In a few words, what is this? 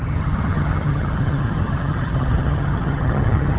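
road traffic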